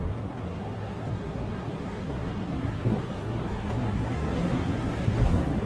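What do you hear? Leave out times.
River whitewater rushing, with wind buffeting the microphone, growing steadily louder.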